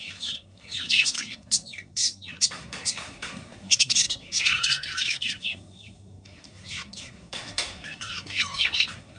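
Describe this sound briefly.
Budgerigars chattering and chirping in a steady stream of short, quick, high calls, with a few harsher squawks.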